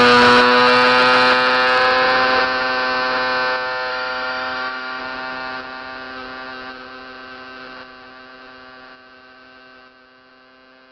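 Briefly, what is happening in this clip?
Electric motor and propeller of a HobbyKing Coota RC seaplane spinning up to full throttle for a water take-off, heard from the onboard camera.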